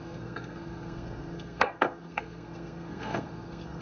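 Spoon and spice-jar clicks against the aluminium pressure-cooker pot while chilli powder is spooned in: two sharp clicks about two seconds in, then a few lighter taps, over a steady low hum.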